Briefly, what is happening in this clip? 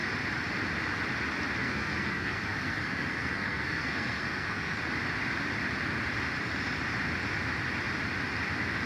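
Steady outdoor ambience from the nest camera's microphone: an even, wind-like hiss over a low rumble.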